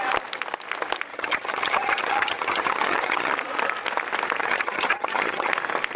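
Large crowd of football supporters applauding, many hands clapping irregularly with scattered voices among them.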